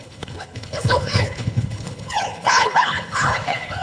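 High-pitched young voices squealing and calling out in short, excited bursts, starting about a second in and growing louder toward the end.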